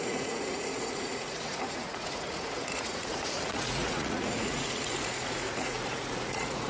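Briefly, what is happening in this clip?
Steady rolling and wind noise from a bicycle riding along an asphalt street.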